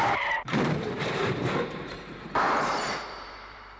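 Car tyres squealing in a skid, cut off about half a second in by a sudden loud crash; about two and a half seconds in comes a second sudden burst of a windscreen smashing, which dies away.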